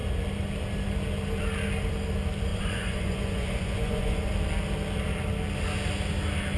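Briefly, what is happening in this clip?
Quadcopter hovering at a distance, a steady hum from its motors and propellers, with wind rumbling on the microphone.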